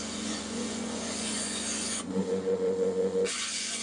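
Lidl plasma cutter set to 30 amps cutting 4–5 mm steel plate: a steady hiss of the arc and air with a low hum under it. About two seconds in, the hiss drops out for about a second while a louder, wavering hum takes over, then the hiss comes back.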